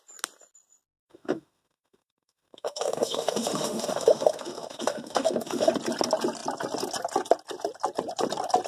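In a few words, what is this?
pouring water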